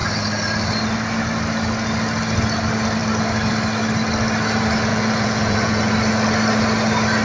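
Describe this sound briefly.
Six-cylinder Perkins diesel engine of an Ursus C-385 tractor running steadily under load while pulling a plough.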